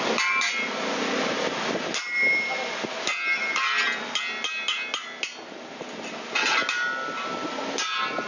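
Hammer blows on a steel punch held against a sheet-steel hoe blade on an anvil: a series of irregular metallic clanks, some in quick succession, each with a short ring.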